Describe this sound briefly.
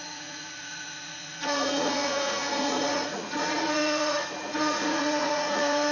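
CNC engraving machine's spindle whining as its cutter engraves letters into a sign plate.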